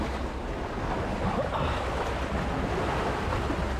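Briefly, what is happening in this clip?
Steady rush of wind buffeting the microphone over the wash of sea water, with a constant low rumble.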